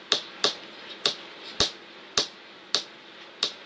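A series of sharp, short taps or clicks, seven in all, coming unevenly about two a second over faint room noise.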